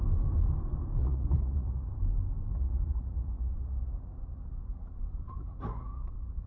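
Low engine and road rumble heard from inside a car, heavy for the first few seconds and then easing as the car slows to a stop behind a truck, with a few light clicks and rattles.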